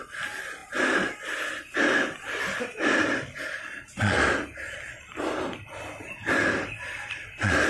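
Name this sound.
breathing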